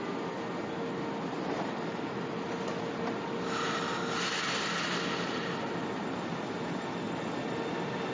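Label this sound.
metro train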